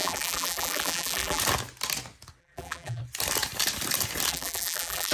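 Trading-card pack wrappers crinkling and tearing as packs are opened, with a short pause about one and a half seconds in before the crinkling starts again.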